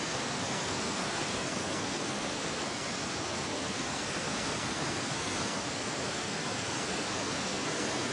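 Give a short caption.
Floodwater of a typhoon-swollen river in spate, a steady, dense rushing roar.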